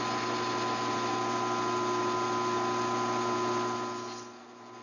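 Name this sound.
milling machine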